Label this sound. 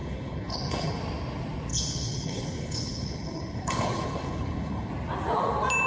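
badminton racket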